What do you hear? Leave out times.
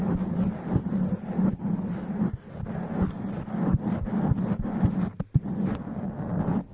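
Long fingernails scratching fast and hard on a foam sponge cover over a condenser microphone, a dense, continuous rasping with a heavy low rumble from the handling.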